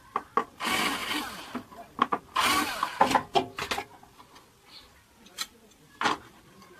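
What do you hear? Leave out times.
A cordless drill driving a screw into a small wooden strip in short bursts, mixed with wooden pieces knocking and rubbing on a plywood board.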